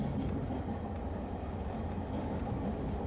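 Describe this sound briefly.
Onboard running noise of a JR 115-series electric train, heard inside a motor car: a steady rumble of steel wheels on rail.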